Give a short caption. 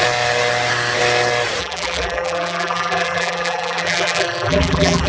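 Two-stroke backpack leaf blower engine running steadily.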